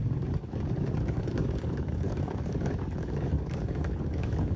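Wheeled suitcases being pulled over rough paving, the wheels giving a steady rattling rumble.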